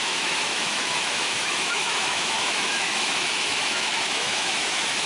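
Steady rush of a waterfall: water pouring down a limestone cascade into the pool below.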